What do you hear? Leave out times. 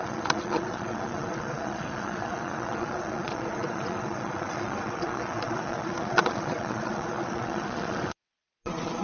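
Steady, unbroken high-pitched insect chorus of crickets or similar insects in a marsh.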